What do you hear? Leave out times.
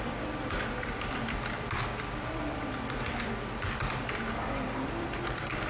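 Computer keyboard typing.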